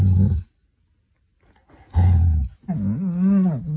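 A chocolate Labrador growling: two short low growls, then a longer wavering growl in the last second.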